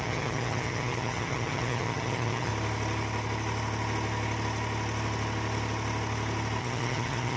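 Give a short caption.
Tractor's diesel engine running at a steady speed while driving, heard up close from the driver's seat: a loud, even low drone that does not change in pitch or level.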